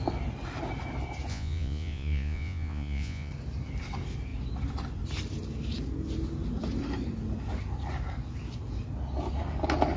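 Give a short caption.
Soft rustling and scattered light clicks of gloved hands working Burro's Tail cuttings into gritty perlite potting mix, over a steady low rumble.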